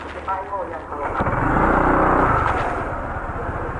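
A motor scooter engine at idle swells up loudly for about a second and a half, then settles back down.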